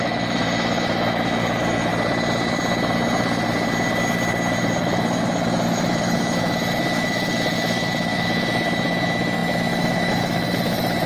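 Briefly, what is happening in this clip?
Mil Mi-8 helicopter taxiing on the ground with its twin turboshaft engines running and main and tail rotors turning: a steady loud rotor and engine roar with a high, even turbine whine.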